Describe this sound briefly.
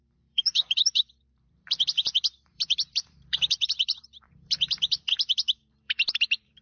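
European goldfinch singing: fast, twittering phrases of high chirps and trills, one after another with brief pauses between them.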